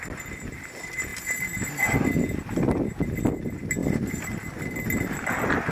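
Mountain bike rattling downhill over a rough, dry dirt trail: tyres crunching on loose dirt and the bike clattering with irregular knocks over the bumps, picked up by a helmet-mounted camera.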